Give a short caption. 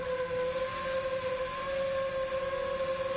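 FPV drone's electric motors and propellers whining steadily, heard through its onboard camera.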